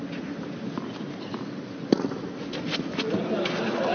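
A tennis ball is struck by a racket: one sharp pop about two seconds in, with a few fainter clicks around it, over low court ambience.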